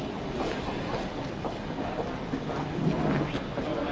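Steady background noise of a busy terminal hall, with faint murmuring voices in it.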